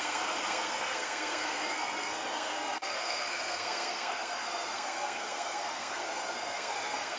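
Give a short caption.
BISSELL ProHeat 2X Revolution carpet cleaner running steadily, its motor drawing suction through the hose and hand upholstery tool as it is worked over couch fabric.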